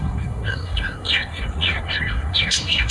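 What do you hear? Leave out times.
Budgerigars chirping and chattering in quick, short, high notes.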